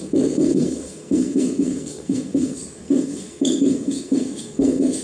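Felt-tip marker writing on a whiteboard: a quick run of short strokes and taps as a word is written, about three a second.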